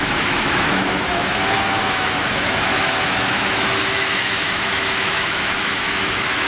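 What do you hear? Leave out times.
Steady loud din of an angle-steel section rolling mill: roller conveyors and the roll straightening machine running.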